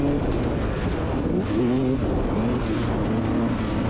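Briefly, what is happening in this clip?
Yamaha YZ125X's 125cc single-cylinder two-stroke engine being ridden hard on the track, its pitch rising and falling again and again with throttle and gear changes.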